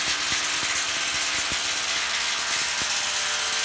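Electric drill running steadily as it bores into the wall to fix the split air conditioner's indoor-unit mounting plate.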